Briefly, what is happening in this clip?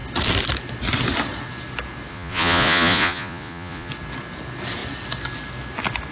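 Dried herb leaves and flowers rustling and crackling against a plastic bag as they are grabbed by hand, in several short bursts with a few small clicks between them.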